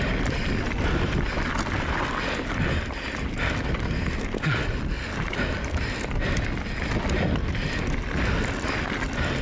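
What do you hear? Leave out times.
Mountain bike ridden fast down a dirt trail: steady wind rush on the camera microphone.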